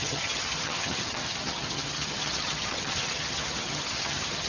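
Heavy rain mixed with hail coming down: a steady, dense hiss of falling water with many sharp ticks of hailstones striking.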